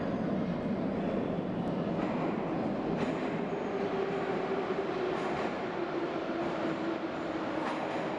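An 81-717.5 metro train approaching along the track into the station, with a steady rumble of wheels on rails. Midway a held whine comes in and sinks slightly in pitch.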